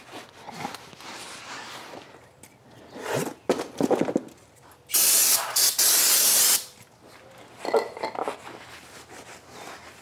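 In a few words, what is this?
spray can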